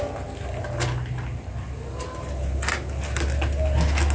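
Rabbits nibbling and chewing leafy green stems: a few faint, crisp crunching clicks at irregular intervals over a low steady hum.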